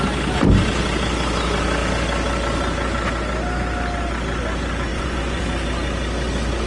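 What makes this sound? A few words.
car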